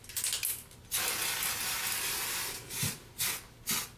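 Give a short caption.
Aerosol hair spray can spraying.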